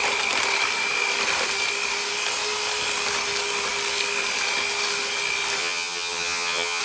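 Electric hand mixer running steadily, its beaters creaming butter and sugar in a bowl: a steady motor whine.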